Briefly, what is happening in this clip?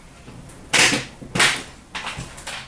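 A cardboard case box being cut open and a metal Upper Deck The Cup card tin being handled and set down: a string of irregular knocks, taps and rustles.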